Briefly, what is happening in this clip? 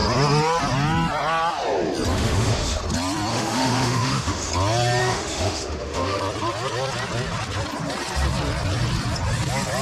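String trimmer running and cutting long grass, its motor pitch rising and falling over and over as the head sweeps through the grass.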